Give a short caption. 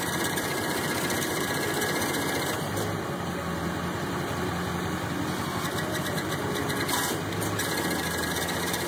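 Tow truck's engine running steadily at idle, kept running to power the wheel-lift hydraulics while a leak is traced, with a low hum that swells and eases now and then.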